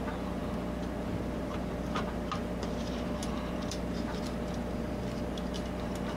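A few faint, scattered small clicks and ticks of small plastic drive parts being handled as a laser unit and its plastic clip are worked onto the guide bar of a PS3 Blu-ray drive, the sharpest about two and a half seconds in, over a steady low hum.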